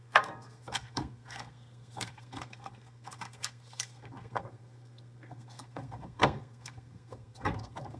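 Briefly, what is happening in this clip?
Scattered clicks and knocks of a PC case's fan mounting frame, with fans attached, being handled and slid back into the case.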